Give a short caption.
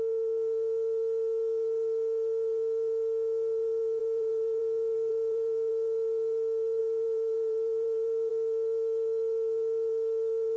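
Television station's sign-off test tone.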